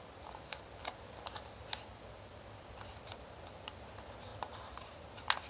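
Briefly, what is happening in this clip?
Origami paper crackling and crinkling as fingers fold and press creases into it: scattered sharp little crackles at irregular intervals.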